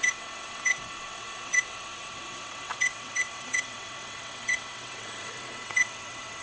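Garmin GPS 12CX handheld GPS giving short, high-pitched key beeps as its buttons are pressed to step through its screens and menus: eight beeps at uneven intervals, each confirming a keypress.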